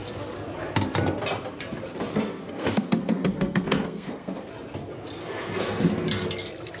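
Restaurant kitchen clatter: plates, pans and utensils clinking and knocking in quick runs, over a steady kitchen background noise.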